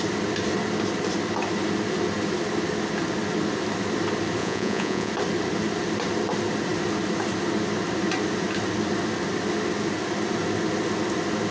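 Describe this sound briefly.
Ox tail, potatoes and tomatoes sizzling steadily in a non-stick wok, over a faint steady hum, with a few light clicks scattered through.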